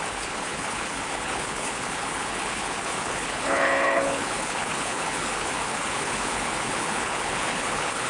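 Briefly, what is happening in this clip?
Heavy rain falling steadily, with two short blasts from a V/Line N class diesel locomotive's multi-note horn.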